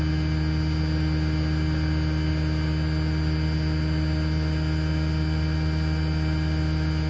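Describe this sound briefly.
Steady electrical hum: a low buzz with many evenly spaced overtones, unchanging in pitch and level.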